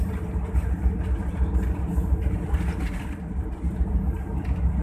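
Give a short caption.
Steady engine drone and low rumble inside the cab of a PHA-20 diesel-electric locomotive running at speed, with occasional faint knocks.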